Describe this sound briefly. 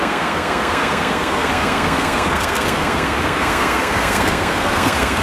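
Heavy storm surf breaking on rocks and against a harbour breakwater, a continuous rush of water that swells each time a big wave breaks. Strong wind buffets the microphone throughout.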